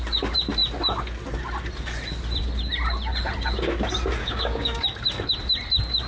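Poultry calling: clucking, with quick runs of high, falling peeps at about five or six a second, one near the start and another from about halfway through.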